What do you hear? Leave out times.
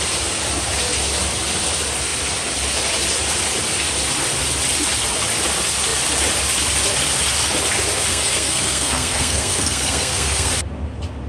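Water from an indoor waterfall feature falling like rain into a pond: a steady splashing hiss.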